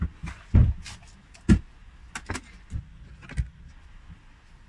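Handling knocks from lifting and moving a car's carpeted boot floor cover: two loud thumps about a second apart within the first two seconds, then lighter knocks and clicks.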